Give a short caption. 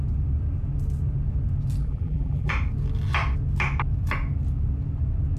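Chef's knife cutting cauliflower stems on a wooden cutting board.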